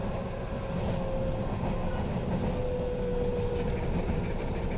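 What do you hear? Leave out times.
Inside an electric train slowing to a stop at a station.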